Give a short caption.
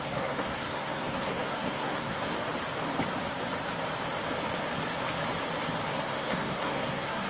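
A waterfall's steady, even rush of falling water.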